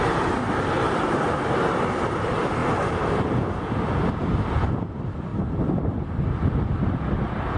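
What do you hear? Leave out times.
Electric locomotive hauling a long container freight train past at close range: a steady heavy rumble and clatter of wheels on the rails.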